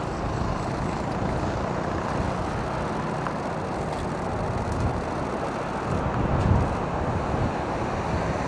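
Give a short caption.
Boeing 767 airliner taxiing at low power.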